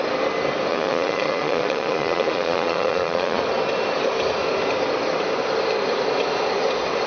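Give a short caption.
Steady mechanical running noise from a 1:16 scale radio-controlled MAN heavy-haul truck driving slowly, heard over the continuous din of a busy exhibition hall. It stays even throughout, with no starts or stops.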